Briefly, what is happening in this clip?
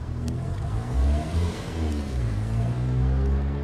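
Car engine starting and being revved, its pitch rising and falling several times as it pulls away.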